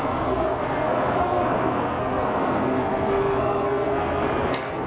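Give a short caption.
Steady rumble of motor vehicle noise, with engine pitch slowly rising and falling, and a few faint ticks over it.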